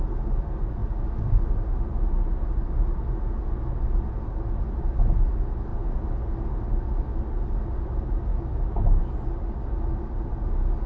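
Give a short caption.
A car driving steadily on an expressway: a continuous low rumble of road and engine noise with small swells in level.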